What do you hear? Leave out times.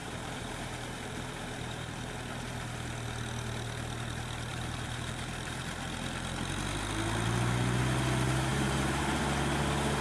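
Kubota M6040 tractor's diesel engine running steadily while the tractor works a flooded rice paddy on steel cage wheels.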